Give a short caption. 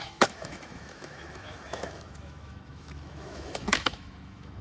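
Skateboard wheels rolling on smooth concrete with a steady low rumble. Several sharp clacks of boards striking the ground are spread through it.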